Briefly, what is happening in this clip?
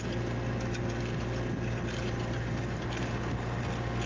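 Knikmops 130 mini loader running steadily while its batching bucket meters sand out of its spout, a constant mechanical clatter over the engine's steady hum.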